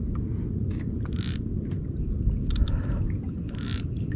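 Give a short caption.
Shimano FX 2000 spinning reel being handled and cranked: scattered clicks and short rattles.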